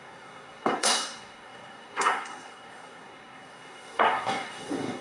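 A metal spoon clinking against a stainless steel mixing bowl, with a short ring, and dishes being set down on a wooden table: a sharp double clink about half a second in, another clink about two seconds in, and a clatter near the end.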